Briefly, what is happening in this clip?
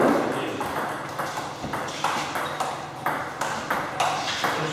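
Table tennis ball being struck back and forth: quick runs of sharp clicks as it hits the rackets and bounces on the table, repeating throughout with short breaks between points.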